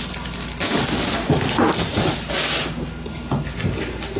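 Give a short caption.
Kittens pouncing on and scrambling in a fabric play tunnel.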